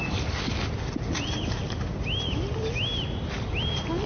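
A bird chirping four times, each chirp rising and falling, over a low steady outdoor rumble, with two soft knocks about a second in.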